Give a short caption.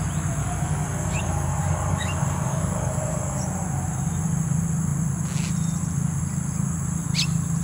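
Open-field ambience: a steady high-pitched insect drone with scattered short bird chirps throughout, over a low steady rumble.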